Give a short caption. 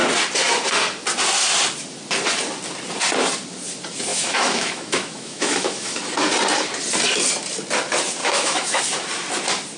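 Cardboard packaging being opened and unpacked by hand: flaps and inner boxes scraping and rustling as they are slid out, with irregular knocks as boxes are set down on the table.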